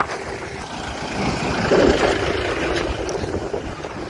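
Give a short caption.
Road traffic passing with wind on the microphone.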